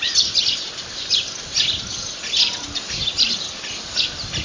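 Common starling singing: a quick, varied run of short chirps, clicks and whistles, over a low rumble.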